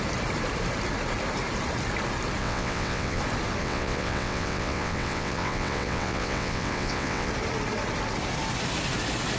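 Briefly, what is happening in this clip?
Steady rush of flowing water.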